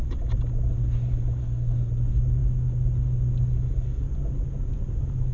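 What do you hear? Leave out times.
Off-road vehicle's engine running steadily while driving a rough dirt track, a continuous low drone with a few scattered knocks and rattles.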